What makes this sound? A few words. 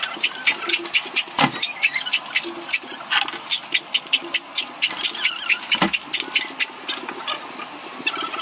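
scraping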